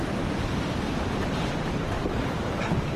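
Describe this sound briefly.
Class 4 whitewater rapid rushing and splashing loudly around a kayak, heard up close from the boat.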